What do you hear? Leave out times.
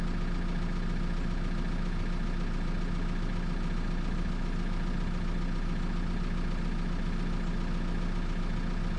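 Backhoe loader's diesel engine idling steadily, heard from inside the cab.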